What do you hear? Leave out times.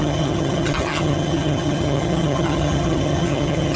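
Steady machine hum in a small room, with a few light clinks of utensils or hands on metal plates.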